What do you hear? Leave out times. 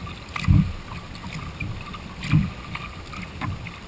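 Sea kayak being paddled on calm water.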